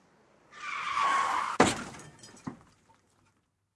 Slow down brake crash
break, car, crash, fast, handbrake